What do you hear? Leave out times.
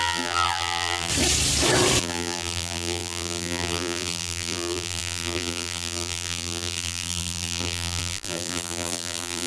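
Pigs squealing and grunting.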